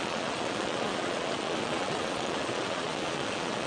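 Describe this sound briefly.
Shallow rocky river rushing steadily.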